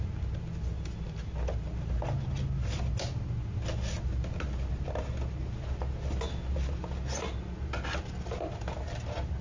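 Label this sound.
handling noise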